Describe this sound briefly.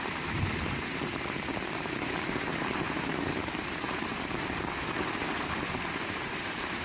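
Heavy rain falling steadily, a dense even hiss.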